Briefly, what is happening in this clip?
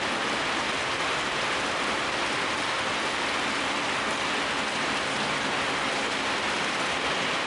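A steady, even hiss of noise with a faint low hum beneath it, unchanging throughout, with no speech.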